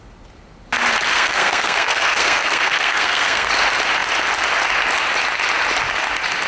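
Audience applause that starts suddenly about a second in, after a brief quiet, and carries on steadily, easing slightly near the end.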